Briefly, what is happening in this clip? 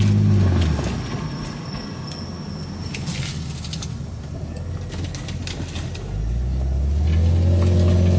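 A 1999 BMW Z3's engine pulling the car along on a road test, heard from inside the cabin. Its pitch rises and falls as the car accelerates and shifts.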